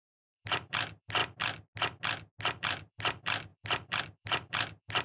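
Sharp, even ticking beat from about a second in: clicks come in pairs a quarter second apart, about three pairs every two seconds, like a clock's tick-tock.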